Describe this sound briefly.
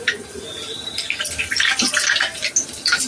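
Medu vada deep-frying in hot oil in an iron kadai.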